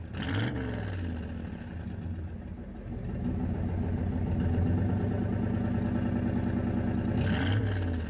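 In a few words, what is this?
truck engine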